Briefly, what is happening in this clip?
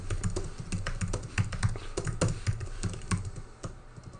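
Typing on a computer keyboard.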